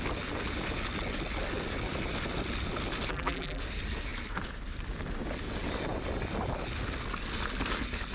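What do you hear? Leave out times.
Wind buffeting an action camera's microphone during a mountain-bike enduro descent, a steady loud rumble, with the tyres and bike rattling and clattering over rough trail.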